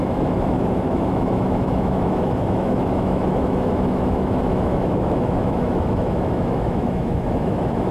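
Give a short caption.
Polaris two-stroke snowmobile engine running steadily at trail-cruising speed, heard from the rider's seat with a rush of wind over the microphone.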